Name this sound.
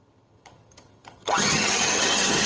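hand mixer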